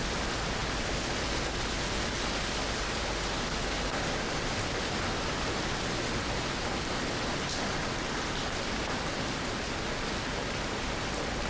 Heavy rain in some abandoned (from Soviet times) building
9 August 2021, 15:10